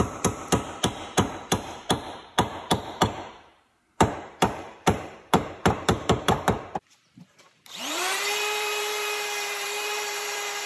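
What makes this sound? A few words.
orbital sander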